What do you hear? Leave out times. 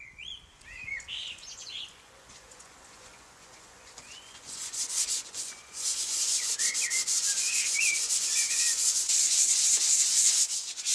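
Sandpaper rubbed by hand in quick back-and-forth strokes over the laminated wooden hull of a Malecite canoe.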